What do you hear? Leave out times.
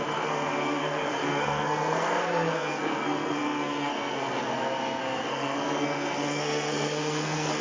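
Kenmore Progressive canister vacuum running on carpet: the Panasonic blower motor in the canister with the Ametek-motored power nozzle's brush roll turning.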